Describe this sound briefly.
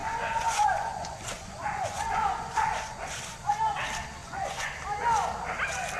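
Pack of hunting dogs barking and yelping.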